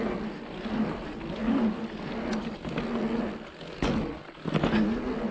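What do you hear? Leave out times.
Electric mountain bike rolling over an asphalt pump track.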